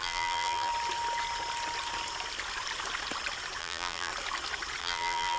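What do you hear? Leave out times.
Water pouring steadily from a bamboo spout and splashing onto wet rocks, a continuous trickling splash.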